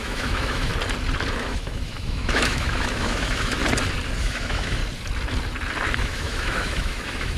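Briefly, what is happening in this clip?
Mountain bike riding fast down a dirt flow trail: wind buffeting the action camera's microphone over the steady rumble of tyres and bike on the ground.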